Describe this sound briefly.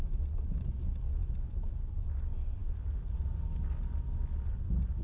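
Low, steady rumble of a vehicle driving slowly over a rough dirt track, heard from inside the cabin.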